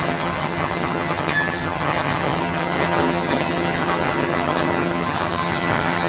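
Steady outdoor rumble of wind and distant traffic, with a few faint clicks.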